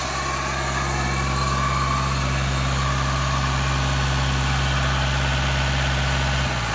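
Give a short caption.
Kubota diesel engine running steadily at idle.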